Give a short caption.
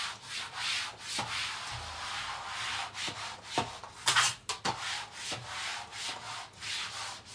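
Flat mop with a cloth pad pushed back and forth across a floor.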